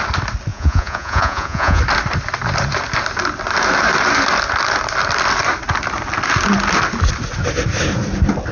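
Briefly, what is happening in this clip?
Irregular clicks, knocks and crinkling from small items being handled.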